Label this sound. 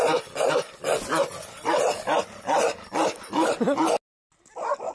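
dog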